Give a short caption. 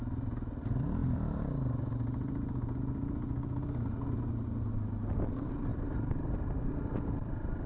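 Dual-sport motorcycle engine running on a dirt trail, its pitch rising and falling a few times as the throttle is opened and closed.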